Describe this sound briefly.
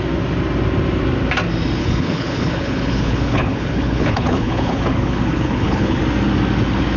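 John Deere 135D excavator's Isuzu Tier 3 diesel engine running steadily under load while the machine digs, with scattered metallic clanks from the bucket and attachment.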